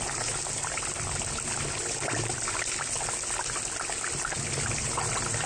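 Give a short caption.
Pot of khlii, dried spiced meat in water and fat, boiling hard: a steady bubbling hiss full of small pops and crackles.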